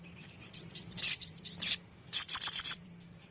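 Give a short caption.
Male olive-backed sunbird (sogon) singing.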